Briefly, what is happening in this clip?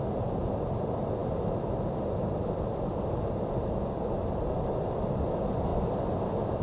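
Waterfall: a steady, deep rush of falling water that does not change in level.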